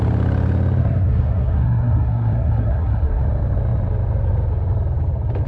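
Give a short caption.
Harley-Davidson Shovelhead V-twin engine of a chopper running on the road.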